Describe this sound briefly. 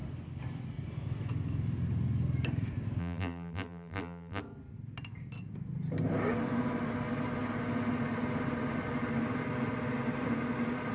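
Cylinder boring machine boring out the cylinder opening of an aluminium motorcycle crankcase: its motor runs with a steady hum while the cutter works.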